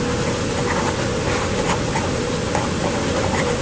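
Marker pen writing on a board: faint, quiet strokes and scratches of the felt tip.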